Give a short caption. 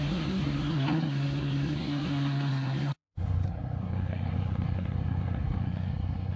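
John Deere 755 compact tractor's three-cylinder diesel engine running steadily at working throttle.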